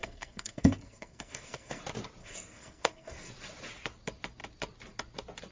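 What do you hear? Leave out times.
Coturnix quail pecking quickly at grain weevils and grain in a plastic feed tray: a fast, irregular run of beak taps on the plastic.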